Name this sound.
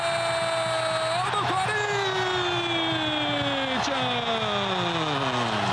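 commentator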